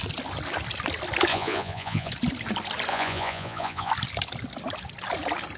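Sea water lapping and trickling against the hull of a small boat, with small irregular splashes.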